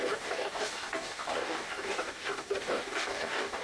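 Stirring and working a gritty slurry of indigo compost, wood ash and lime in hot water inside a plastic jug: a continuous, irregular scratching and swishing.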